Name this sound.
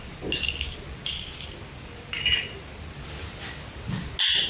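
utensils on glass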